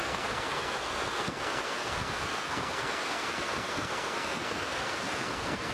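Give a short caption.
Steady rush of a man-made waterfall: a broad sheet of water pouring over a ledge and splashing into a pool below.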